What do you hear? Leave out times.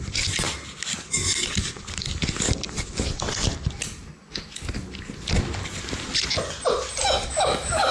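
Labrador puppy mouthing a GoPro at close range, its teeth and muzzle knocking and clicking on the camera.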